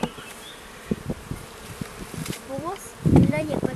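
Honeybees buzzing around an open hive, single bees flying close by with a pitch that rises and falls as they pass. Light knocks and clicks from the hive tool and wooden frames, and a short louder rumble a little past three seconds.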